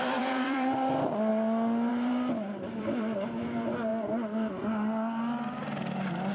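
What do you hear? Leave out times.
Rally cars, among them a Skoda Fabia S2000, driven flat out on a tarmac stage, one after another. Their engines rev up and drop sharply again and again with each gear change and lift.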